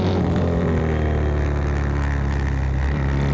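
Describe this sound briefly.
1972 short-stroke Norton 750 Commando parallel-twin engine at racing revs, heard from on board.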